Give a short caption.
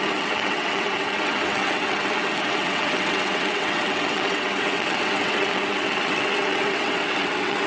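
Electric stand mixer's motor running at a steady hum, its whisk beating egg whites and sugar into meringue.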